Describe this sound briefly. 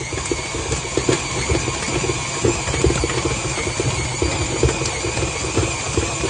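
KitchenAid Artisan stand mixer running, its dough hook kneading stiff pizza dough, with a steady motor whine. Irregular knocking and rattling throughout as the laboring mixer rocks and bounces on the counter.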